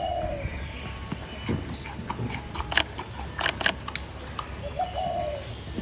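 Giant panda biting into a fresh bamboo shoot: a few sharp cracks and crunches of the shoot splitting, loudest about three to four seconds in, with smaller snaps around them.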